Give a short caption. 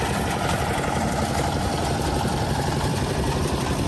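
A construction-site engine running steadily and loud close by, with a fast, even beat.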